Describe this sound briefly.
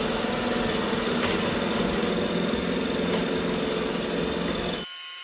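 Roomba i7 robot vacuum running steadily while edge cleaning, its motor and brushes giving a constant whir.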